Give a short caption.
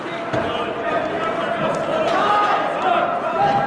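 Ice hockey play echoing in an arena: skates scraping the ice, with sharp knocks of sticks, puck and bodies against the boards at scattered moments.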